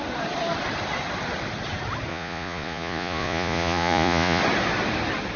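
Small waves washing onto a sand beach, a steady hiss of surf that swells louder about three and a half seconds in, with a few faint distant voices.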